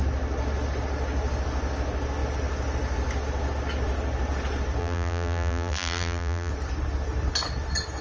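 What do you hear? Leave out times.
Semi-truck's diesel engine running steadily with a low drone.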